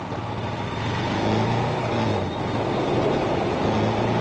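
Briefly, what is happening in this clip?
Motorcycle running on the move, its engine a steady low hum under rushing wind and road noise on the handlebar-mounted camera's microphone.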